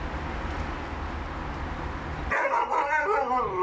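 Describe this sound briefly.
A Siberian Husky and an Alaskan Malamute at play, barking and yipping in short bouts, about eight in all.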